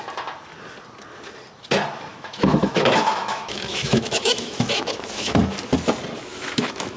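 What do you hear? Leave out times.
Irregular knocks and scrapes of objects being handled.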